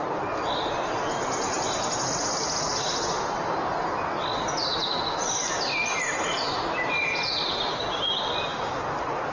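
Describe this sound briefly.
Several birds chirping and trilling, with short gliding calls and buzzy trills in scattered clusters, over a steady hiss of background noise.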